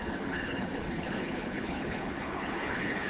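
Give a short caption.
Pakistan Railways diesel-hauled passenger train pulling in alongside a platform: the locomotive passes and the coaches roll by with steady wheel-on-rail noise that slowly fades as the train slows.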